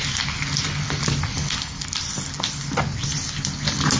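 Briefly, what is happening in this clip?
Molten borax bubbling in a metal pan over a coal forge fire, with irregular crackles, pops and sizzling as its water is driven off on the way to anhydrous borax. A steady low hum runs underneath.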